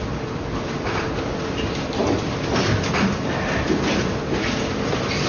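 Courtroom room noise: a steady low rumble with a faint continuous hum and faint, indistinct voices in the background.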